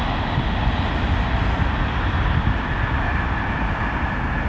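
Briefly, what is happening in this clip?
Steady outdoor background noise: a low, fluttering wind rumble on the microphone over a constant distant vehicle hum.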